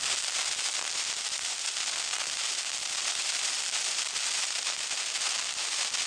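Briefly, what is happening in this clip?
A sparkler burning close up: a steady fizzing hiss thick with fine crackles.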